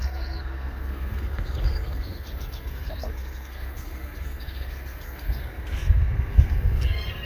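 Low gusty wind rumble on the microphone with faint bird chirps. Near the end a southern lapwing (queltehue) starts calling, a run of harsh repeated calls about three a second.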